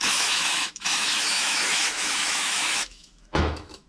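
Aerosol cleaner spray can hissing in two bursts, a short one and then a longer one of about two seconds, cleaning a small throttle-linkage part held in the hand. A single sharp knock follows about half a second after the spraying stops.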